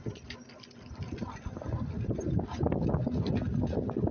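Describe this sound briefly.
Mobility scooter rolling over brick paving: a low rumble with irregular rattling and clicking from the wheels on the bricks.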